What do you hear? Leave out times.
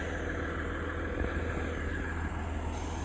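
A large truck engine running steadily with a low drone.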